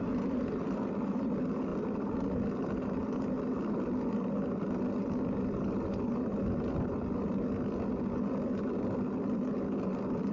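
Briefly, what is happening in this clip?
Steady running noise of a Flevotrike recumbent trike being ridden: an unbroken drone of wind, tyres and drivetrain with a constant low hum.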